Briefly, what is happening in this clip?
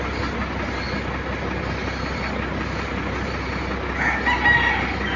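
A steady machine drone with a low hum from the spray-painting rig, the air-fed paint spray gun and its air supply.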